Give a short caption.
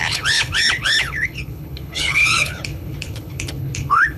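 Indian ringneck parakeets chirping and squawking in short, sharp calls.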